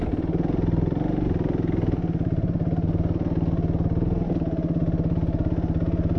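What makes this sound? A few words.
motorcycle engine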